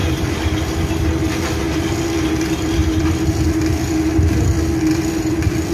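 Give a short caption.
Steady loud drone of ship's engine-room machinery: a constant hum over a wash of mechanical noise.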